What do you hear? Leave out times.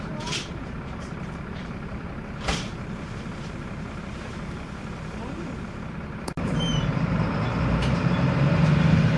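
Interior sound of a Volvo B7L bus's Volvo D7C six-cylinder diesel engine.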